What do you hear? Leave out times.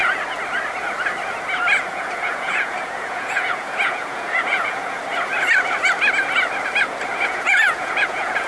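A colony of crested auklets calling, many birds at once in a dense, continuous chorus.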